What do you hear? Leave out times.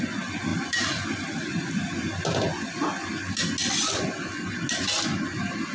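Metal ladle scraping and clinking against a steel wok as water spinach is stir-fried, in irregular strokes (about eight or nine, some in quick pairs) over a steady low noise.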